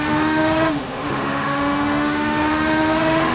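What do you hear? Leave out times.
Kawasaki Ninja motorcycle engine in a mid-engine Rover Mini pulling under acceleration, its pitch climbing steadily.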